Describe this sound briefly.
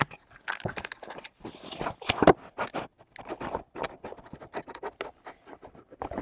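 A cardboard shipping case being torn open and unpacked: flaps and tape tearing, cardboard scraping, and shrink-wrapped boxes crinkling as they are slid out and set down.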